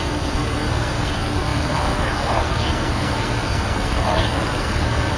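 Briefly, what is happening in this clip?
Outdoor background noise.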